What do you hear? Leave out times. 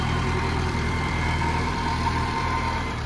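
Diesel engine of a JCB 3DX backhoe loader running under work.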